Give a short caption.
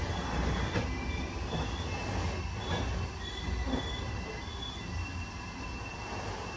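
Passenger train rolling on the rails with a low rumble and thin high squeals from the wheels and brakes, getting quieter as it slows.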